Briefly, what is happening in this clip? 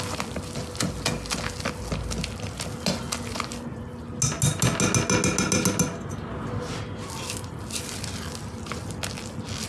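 Wire whisk beating flour into a wet banana batter in a glass bowl, its wires clicking against the glass.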